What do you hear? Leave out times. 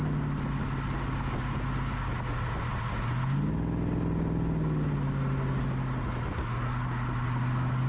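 1967 Chevelle's LS1 5.7-litre V8 under way.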